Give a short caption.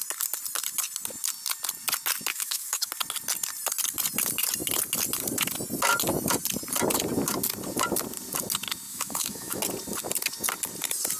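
Sped-up digging in soil.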